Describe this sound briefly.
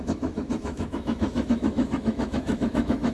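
Steam-hauled passenger train crossing a concrete viaduct just overhead: a steady rumble and rapid clatter of the carriages' wheels.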